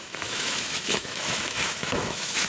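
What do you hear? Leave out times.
Axe blows striking a fallen log, about a dozen sharp, irregular hits that chip off bark.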